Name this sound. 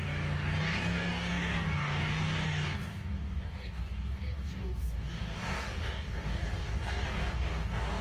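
car engine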